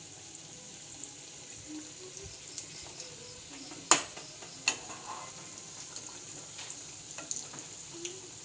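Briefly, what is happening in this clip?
Samosas frying in a little hot oil, a steady high sizzle. A few sharp clicks break through it.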